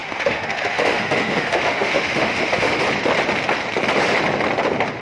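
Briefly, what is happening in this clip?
Firecrackers and fireworks packed inside a burning Ravana effigy going off in a dense, rapid crackle of cracks and pops.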